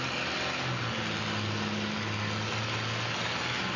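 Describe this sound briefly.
Massey-Harris antique tractor engine running hard while pulling the sled in a tractor pull. The loud, steady note wavers slightly up and down in pitch.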